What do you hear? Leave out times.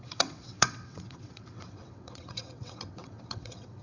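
Light metallic clicks and clinks, scattered and irregular: a hex key and the steel socket head cap screws that hold the actuator's motor down, being loosened and drawn out.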